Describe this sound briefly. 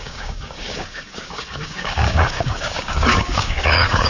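Pit bull puppies and an adult pit bull playing and scuffling together, with short high squeaks now and then.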